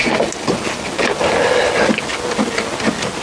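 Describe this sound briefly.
Close hand-handling noise while working the rubber coolant hoses and clips on a plastic header tank: rubbing, rustling and small clicks.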